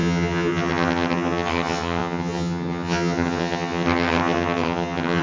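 Wind buffeting the microphone over small waves lapping in shallow sea water.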